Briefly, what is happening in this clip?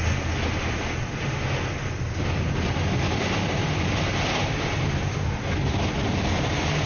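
A ship's engine drones steadily under a loud rush of wind on the microphone, with wind-driven spray and rough water hissing.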